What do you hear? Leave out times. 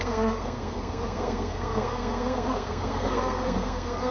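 Honey bees buzzing at the hive entrance, their pitch wavering and swelling as individual bees fly close past, over a steady low hum.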